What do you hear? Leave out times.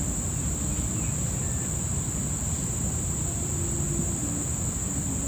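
Steady high-pitched drone of insects.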